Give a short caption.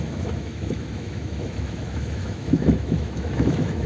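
Wind buffeting the microphone.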